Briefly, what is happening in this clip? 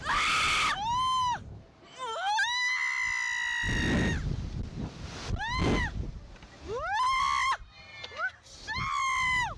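Riders screaming during a Slingshot reverse-bungee launch: a string of about ten loud, high screams, each rising and falling in pitch, with rushing wind noise on the microphone underneath.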